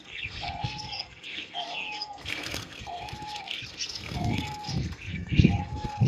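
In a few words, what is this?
dove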